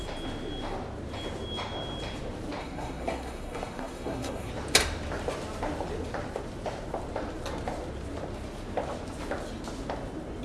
Hôtel de Ville L. Pradel, Lyon, France - Métro lyonnais
Près du distributeur de ticket dans le métro . Arrivée départ des rames, bruits du distributeur pas des passants. Extrait CDR gravé en 2003.